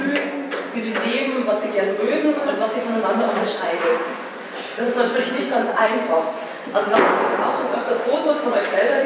tondatei.de: stadtmuseum lindau mechanische musikinstrumente - tondatei.de: stadtmuseum lindau herlinde koelbl-ausstellung kinderführung
Spuren der Macht, Schlafzimmer in den Metropolen der Welt
Deutschland, European Union